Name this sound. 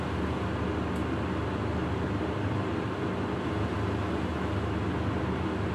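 mechanical hum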